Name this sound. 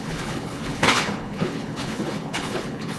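knock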